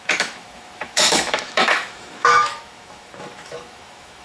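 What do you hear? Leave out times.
A quick run of sharp clicks and snaps, a few with a brief metallic ring, from hands working the strings of a badminton racket mounted on a stringing machine, over a faint steady hum.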